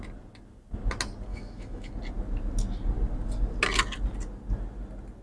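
Precision screwdriver working the small screws inside an opened MacBook Pro, giving faint, irregular clicks and ticks of metal on metal. The loudest click comes about three and a half seconds in.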